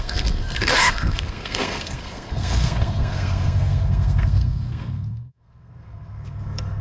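Zipper of a fabric backpack being pulled, with the bag rustling as a hand rummages inside; the loudest zip comes about a second in. A low rumble runs underneath, heaviest in the middle, and cuts off suddenly about five and a half seconds in before slowly coming back.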